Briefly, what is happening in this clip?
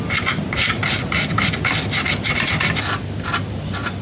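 A round-bladed knife scraping along a protruding styrene strip on a plastic model fuselage to smooth it flush.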